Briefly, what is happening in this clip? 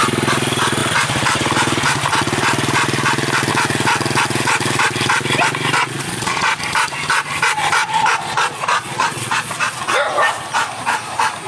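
A large hunting dog panting hard and fast in quick, even strokes.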